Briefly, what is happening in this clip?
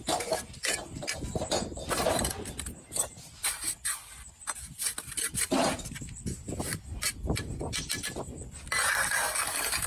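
Bricklaying sounds: a steel trowel scraping and scooping wet mortar from a metal bucket and spreading it on hollow clay bricks, with clinks and knocks as bricks are picked up and set in place. Irregular scrapes and taps with short pauses between them.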